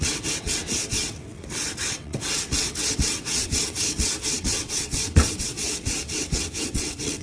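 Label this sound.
sponge scrubbing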